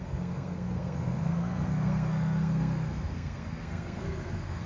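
A motor engine running steadily, swelling louder for a moment about two to three seconds in.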